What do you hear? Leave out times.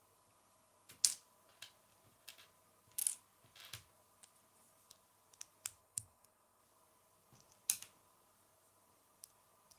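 Small Lego bricks being handled and pressed together: a scattering of sharp plastic clicks and taps at irregular intervals, a few clearly louder than the rest.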